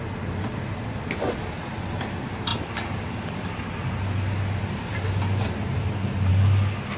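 Needle-nose pliers clicking and ticking against the metal of a car's front suspension, a few sharp clicks spaced seconds apart with the loudest near the end. A low hum swells in the second half.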